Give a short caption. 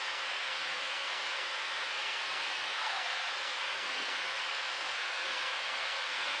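Steady rushing hiss of the L-39's turbofan engine and high-speed airflow heard inside the cockpit, the jet at 103% power building speed in a shallow dive toward 340 knots.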